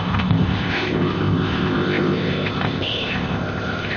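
An engine running steadily, a low hum with a few sharp clicks over it.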